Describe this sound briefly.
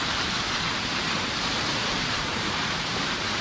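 Water rushing steadily down a rocky cascade.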